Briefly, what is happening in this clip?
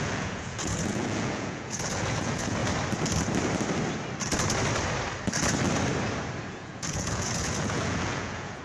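Aerial firework shells bursting in quick succession.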